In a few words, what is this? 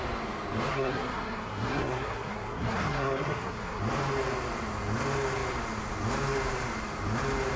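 go-kart engine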